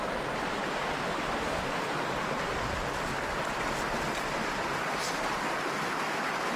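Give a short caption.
Small woodland trout stream running over a riffle: a steady, even rush of flowing water.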